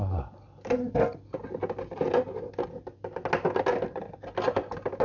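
Irregular clicks, knocks and clatters of containers and bottles being moved about in an opened refrigerator.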